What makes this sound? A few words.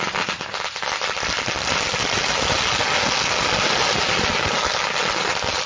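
firecrackers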